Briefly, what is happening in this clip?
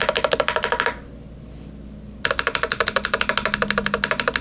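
Fast typing on a 60% mechanical keyboard.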